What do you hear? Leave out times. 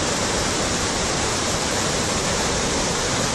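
A flooded river rushing over and between boulders in rapids.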